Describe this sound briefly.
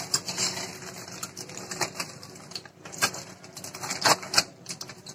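Aluminium foil crinkling faintly and unevenly with sharp little crackles as it is pressed and rolled tightly by hand.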